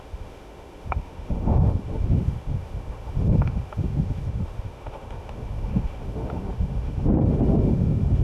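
Wind buffeting the camera microphone in irregular low gusts, starting about a second in and strongest near the end.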